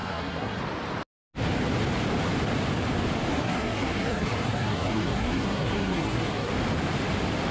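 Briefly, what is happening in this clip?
Steady rush of water from a mountain river tumbling over a small rocky cascade.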